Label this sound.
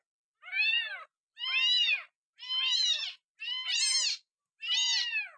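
kitten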